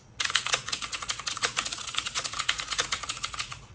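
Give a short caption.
Fast, continuous touch-typing on a Logitech K845ch mechanical keyboard with clicky Cherry MX Blue switches: a dense stream of clicking keystrokes at typing-test speed (about 97 words per minute), broken by a few brief pauses.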